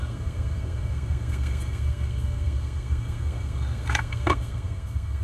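Ram 2500 HD's Cummins diesel engine idling, a steady low rumble. Two sharp clicks come a little past four seconds in.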